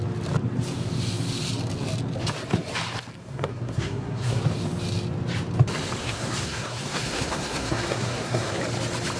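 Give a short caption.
Water running from a kitchen tap and splashing.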